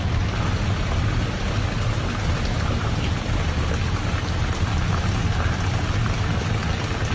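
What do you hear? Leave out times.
Steady downpour of tropical rain falling on wet brick paving and leaves, an even hiss.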